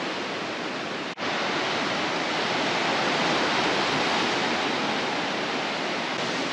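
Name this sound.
ocean waves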